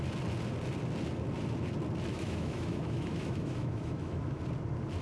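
Rain and gusty wind from a tornadic storm's rear-flank downdraft hitting a vehicle, heard from inside the cab as a loud, steady low rumble with a rain hiss, while the windshield wipers sweep the glass.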